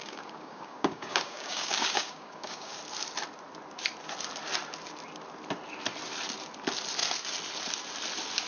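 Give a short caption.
Thin plastic shrink wrap being torn off a cardboard box and crumpled by hand.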